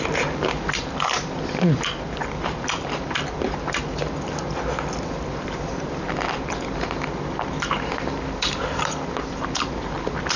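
Close-miked chewing of roast pork, with many short wet clicks, lip smacks and light crunches from the mouth. A brief falling hum from the eater about one and a half seconds in.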